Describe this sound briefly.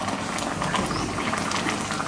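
A pan of spicy soup broth boiling on a gas burner: a steady patter of small popping bubbles.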